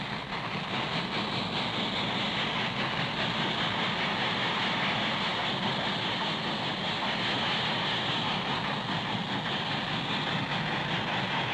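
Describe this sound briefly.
A steam-hauled coal train running past.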